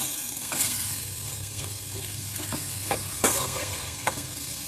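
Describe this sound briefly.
Chilli chicken gravy sizzling in a metal pan while a slotted steel spatula stirs it, scraping and clicking against the pan.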